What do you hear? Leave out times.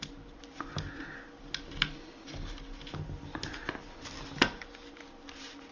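Scattered clicks and light knocks of hand disassembly on an Umarex HDX 68 air shotgun: its black handguard and small screws handled and set down on a rubber mat.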